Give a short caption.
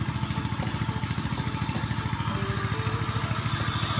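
Diesel truck engine sound running with a fast, even chug.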